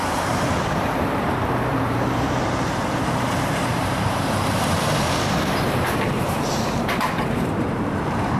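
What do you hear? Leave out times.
Road traffic: cars and trucks driving past on the road.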